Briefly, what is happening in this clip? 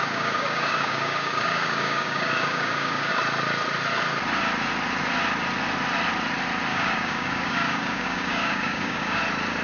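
Small engine-driven portable water pumps running steadily, drawing water out of the trench through their hoses, with a few faint knocks from digging.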